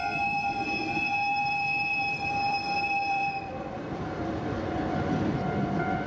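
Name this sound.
train horn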